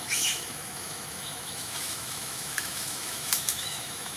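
Outdoor background ambience: a steady hiss, a brief high sound about a third of a second in, and a few faint sharp clicks about three seconds in.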